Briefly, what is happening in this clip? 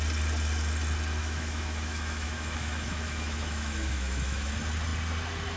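Diesel engine of heavy earthmoving machinery running with a deep, steady rumble.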